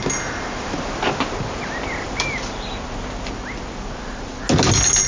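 A shop door with a bell on it opening and shutting: the bell jangles briefly with a clatter just at the start and again about four and a half seconds in. Between the two, a few faint bird chirps.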